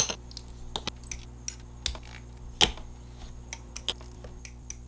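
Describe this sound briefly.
Hard plastic Gunpla model-kit parts and parts runner clicking and clacking as they are handled, pressed together and set down on the work mat, in irregular sharp taps.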